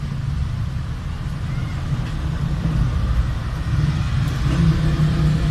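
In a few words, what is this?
vehicle engine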